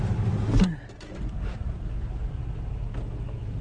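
Steady electric motor hum of a running exhaust fan. About a second in there is a thump, after which the hum is much quieter, with a few faint clicks.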